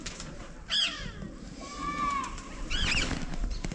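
Birds calling: a few short, high, arched chirps and whistles, one about a second in, one around two seconds and a cluster around three seconds. A low rumble comes in near the end.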